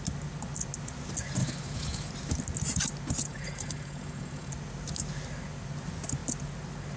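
Computer keyboard keys clicking in slow, irregular strokes as a terminal command is typed, loudest at a cluster of keystrokes a little over two and a half seconds in. A steady low hum runs underneath.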